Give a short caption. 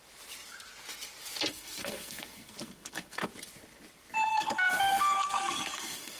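Dashcam power cable being handled and tucked into the car's interior trim: scattered clicks, taps and rustles.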